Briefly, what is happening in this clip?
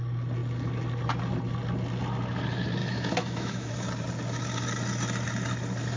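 Kitchen-sink garbage disposal motor switched on and running with a steady hum, grinding up lemons to clean its blades.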